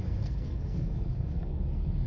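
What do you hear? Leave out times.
Toyota Corolla XLI running on LPG, heard from inside the cabin as a steady low engine and road rumble while it moves slowly at low revs, around 1000 rpm.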